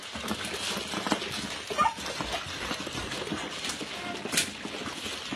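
Husky puppies eating together from a tray, with many small smacking and clicking sounds. One puppy gives a brief high whimper a little over one and a half seconds in.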